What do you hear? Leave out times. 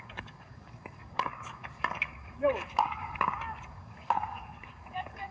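Pickleball rally: paddles hitting the hollow plastic ball in a string of sharp pops, about nine at uneven spacing, the last two close together.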